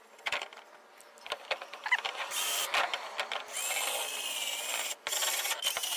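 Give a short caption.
Wire wheel in a cordless drill scrubbing old RTV gasket sealant off the flange of a steel differential cover.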